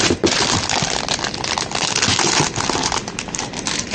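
Clear plastic sleeve of a mouse pad crinkling and crackling irregularly as it is handled and pulled out of a cardboard box; the crackle dies down near the end.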